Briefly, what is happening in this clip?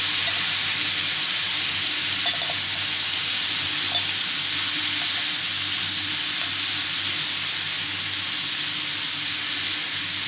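Thin slices of beef sizzling steadily on a hot tabletop grill plate.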